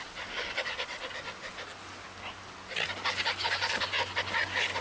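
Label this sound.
dog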